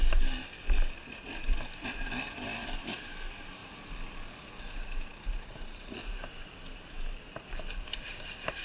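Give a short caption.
Beta 250 RR dirt bike engine revving up and down over the rocky trail.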